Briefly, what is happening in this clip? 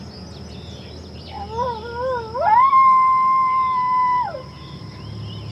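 Coyote howls sounded on a predator call as a locator howl, meant to draw a reply from coyotes.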